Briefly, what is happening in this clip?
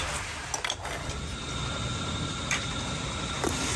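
Steady low rumble of workshop machinery, with a few sharp metallic knocks as metal oil filter canisters are handled.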